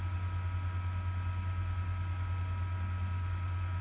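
Steady low electrical hum with an even hiss and a few faint steady high tones: the background noise of the recording, with nothing else happening.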